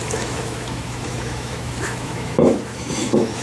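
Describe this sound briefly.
Hand mixing water into a heap of cornstarch in a plastic bowl: soft scraping and squishing.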